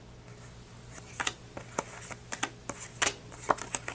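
Thin, glossy oracle cards being shuffled and passed between two hands: a run of light, quick card snaps and slides, sparse at first and coming thicker from about one and a half seconds in.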